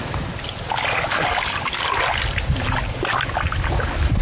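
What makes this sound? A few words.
water splashing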